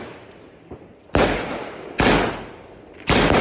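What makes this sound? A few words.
firework battery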